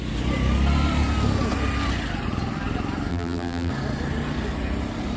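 Vehicle engine running close by, over a steady low traffic rumble, swelling louder about half a second in.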